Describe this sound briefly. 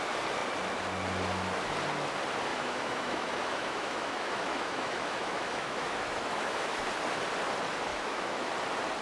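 A fast-flowing river rushing, a steady even noise of churning water.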